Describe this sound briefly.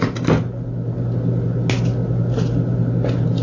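Light handling clicks and rustles of wire against a wooden ruler.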